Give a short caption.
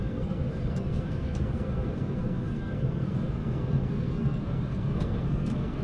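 Airbus A321's IAE V2500 engines at idle, heard inside the cabin: a steady rumble with a faint engine whine that drifts gently up and down, and a few small clicks.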